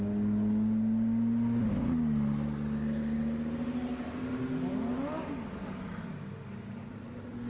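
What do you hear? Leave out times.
KTM X-BOW GT-XR's Audi 2.5-litre turbocharged five-cylinder engine revving and accelerating in repeated pulls, its pitch climbing and dropping again and again.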